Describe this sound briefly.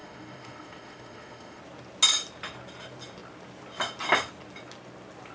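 Curry simmering in a pot with faint bubbling ticks.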